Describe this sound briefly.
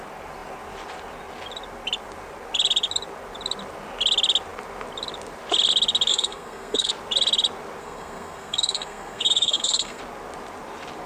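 Shelduck ducklings calling close to the microphone: short, high-pitched peeping calls, often two or three in quick succession.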